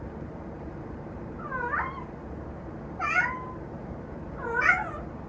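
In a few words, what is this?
cat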